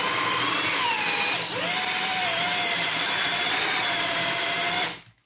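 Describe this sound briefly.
Electric drill with a hole saw cutting into a very hard sonokeling (Indonesian rosewood) plank: a steady motor whine whose pitch sags and recovers as the saw bites into the wood.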